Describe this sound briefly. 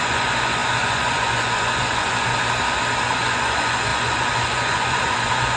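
Swiitol 18-watt diode laser engraver running a job.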